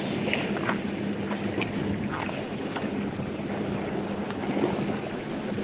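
Steady low drone of a distant boat engine that fades about halfway through, over sea water lapping at rocks, with a few light clicks of fishing gear being handled.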